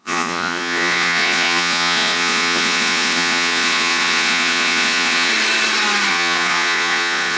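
Hamilton Beach centrifugal juicer switched on about a third of half a second in, its motor spinning up quickly and then running with a steady whine. Its pitch sags somewhat near the end.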